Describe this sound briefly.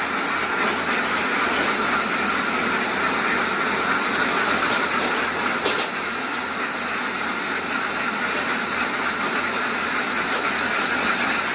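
Automatic egg-collection machinery of a duck cage system running: a steady mechanical clatter from the egg elevators and belts, with a few sharp clicks.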